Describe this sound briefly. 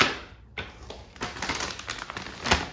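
Soft-plastic wet-wipe pack crinkling as it is handled, its flip-top lid opened and a wipe pulled out and unfolded.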